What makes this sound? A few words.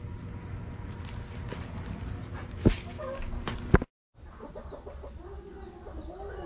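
rooster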